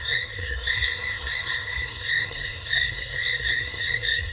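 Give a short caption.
Frog chorus at night: many frogs calling in dense, rapid trills.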